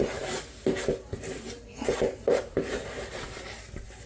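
Kitchen utensils knocking together as cake mixture is worked into a tin: about seven sharp knocks with a short ring, a pair in the first second and a quicker cluster around two seconds in.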